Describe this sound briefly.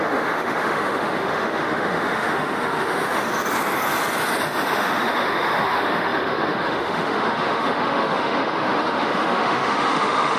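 Aircraft engines running with a loud, steady rushing noise.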